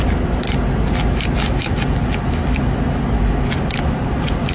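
Sharp mechanical clicks, about a dozen at uneven spacing, from the thumb-operated trigger lever of an all-to bike gearbox shifter being pressed to change gears. Near the end, wind rumble on the microphone takes over.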